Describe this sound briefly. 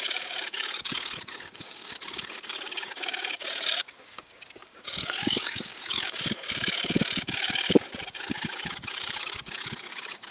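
Chef's knife blade stroked back and forth over the wet 6,000-grit side of a whetstone, polishing and refining the edge: a soft, repeated scraping hiss.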